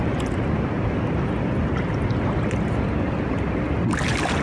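Steady rushing of river water in the tailwater below a dam, an even wash of noise with no engine tone. About four seconds in comes a brief knocking clatter.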